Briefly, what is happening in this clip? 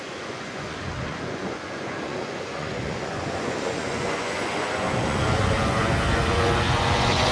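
Beechcraft B200C Super King Air's twin Pratt & Whitney PT6A-42 turboprops running with propellers turning.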